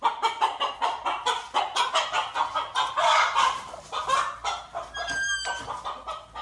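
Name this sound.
chicken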